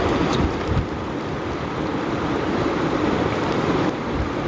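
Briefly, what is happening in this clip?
A shallow, stony river rushing over rocks as a steady loud hiss, with wind rumbling on the microphone underneath.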